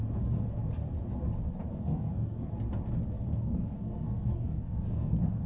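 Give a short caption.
Sapporo streetcar running: a steady low rumble from the moving tram, with scattered light clicks and rattles.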